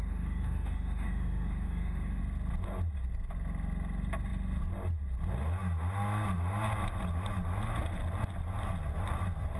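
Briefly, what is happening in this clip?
Snowmobile engine running under throttle as the sled climbs, its track churning up dirt.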